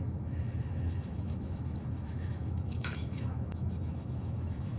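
Kitchen knife slicing a tomato into rounds on a granite countertop: soft rubbing, sawing strokes, with a short sharper scrape about three seconds in. A steady low hum runs underneath.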